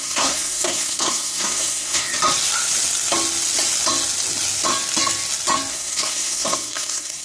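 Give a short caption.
Chopped garlic, ginger and onion sizzling in hot oil in a stainless steel pot while a metal utensil stirs them, with frequent clicks and scrapes of metal against the pot.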